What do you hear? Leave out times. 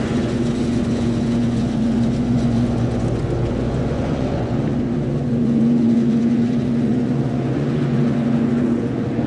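Claas Jaguar 860 forage harvester chopping standing maize through its Kemper header: a loud, steady machine drone of engine and chopping under load.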